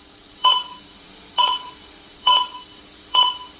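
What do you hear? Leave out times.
Bedside heart monitor beeping with the patient's pulse.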